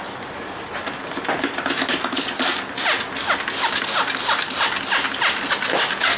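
Hand-held trigger spray bottle pumped over and over, a quick string of short squirts misting water onto model scenery. The squirts start about a second in and come three or four a second.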